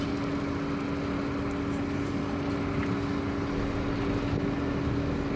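Heavy earthmoving machine's diesel engine running steadily with an even hum, and a single short knock about four and a half seconds in.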